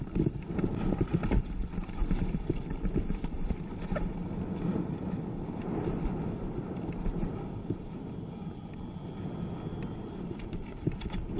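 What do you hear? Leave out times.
Mountain bike running down a rough dirt downhill track, heard from a camera mounted on the bike or rider: tyres rolling over dirt and the bike and camera mount rattling with many small knocks.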